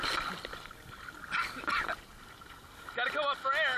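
Pool water splashing as children thrash and jump in, heard from a camera at the water's surface; near the end a child's voice calls out in a wavering shout.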